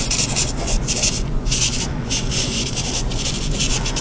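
Stampin' Blends alcohol marker scribbling across vellum: a series of short scratchy strokes of the felt nib, about two a second, with brief pauses between them.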